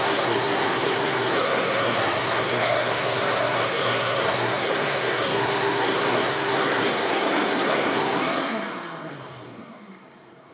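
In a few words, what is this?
shop vac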